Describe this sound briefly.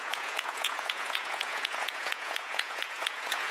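Audience applauding.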